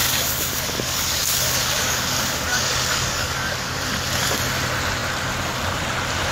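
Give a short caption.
Seaside ambience by a calm sandy shore: wind on the microphone and small waves on the beach, with a low steady hum underneath.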